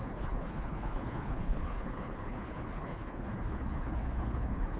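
Wind buffeting the camera microphone: a low, uneven rumble that gusts harder between about one and two seconds in.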